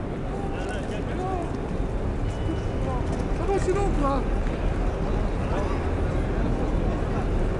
Gare de Lyon, Paris, France - Gare de Lyon station
Taking the train in the Paris station 'Gare de Lyon'.